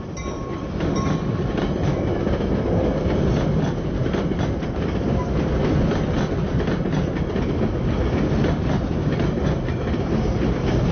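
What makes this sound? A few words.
train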